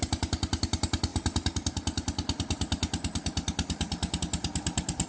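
Wooden fishing boat's inboard engine chugging steadily as the boat passes close. It makes a loud, rapid, even knocking of about a dozen beats a second.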